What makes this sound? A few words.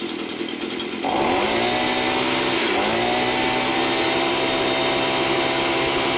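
leaf blower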